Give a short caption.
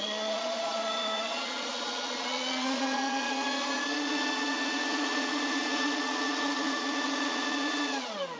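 Makita leaf blower running.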